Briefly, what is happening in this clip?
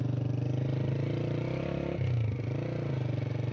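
Motorcycle engine running steadily as the bike rides off.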